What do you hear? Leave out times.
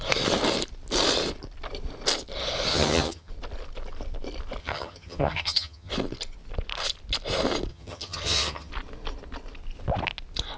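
Eating sounds.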